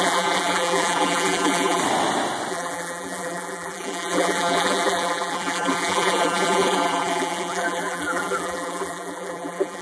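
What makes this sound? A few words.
ocean waves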